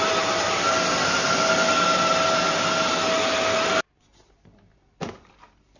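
Kärcher FC 5 hard-floor cleaner running over wet tiles: a steady two-toned motor whine over a constant hiss. It stops abruptly about three and a half seconds in, leaving a much quieter stretch with a single sharp click.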